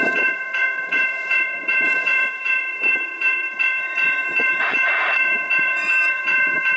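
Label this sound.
crossing bell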